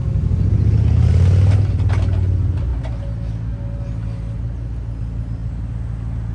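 Mini digger's diesel engine running and pulling harder as the hydraulic arm works, getting louder about half a second in. A few sharp knocks come about one and a half to two and a half seconds in, then the engine settles back to a steady run.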